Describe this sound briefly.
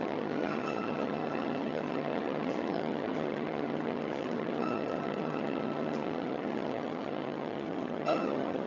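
Steady murmur of an outdoor crowd.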